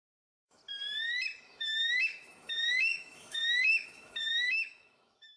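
A bird calling: a run of short, clear, rising whistled notes, about two a second, starting about half a second in, over a faint hiss.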